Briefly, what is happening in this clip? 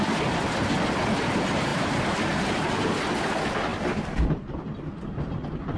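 Hail falling hard: a loud, dense hiss of countless small impacts.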